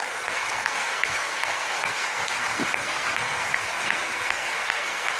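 An audience applauding steadily, with a few close, sharper claps standing out at an even pace of about two or three a second.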